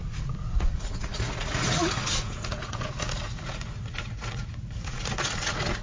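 Small hard objects clicking and clattering as they are handled and put away, with short rustles of plastic or packaging.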